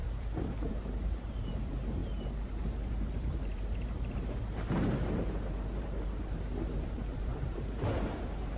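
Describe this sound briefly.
Steady low hum under an even rushing noise, with a few louder rumbling swells.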